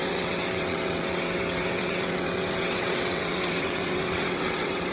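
Steady hum of a 12-volt soft-wash pump running, with the hiss of a spray from a small hose fitting landing on wet concrete.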